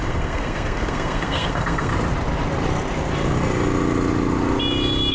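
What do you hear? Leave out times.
Rajdoot 175's single-cylinder two-stroke engine running on the move, mixed with wind and road noise.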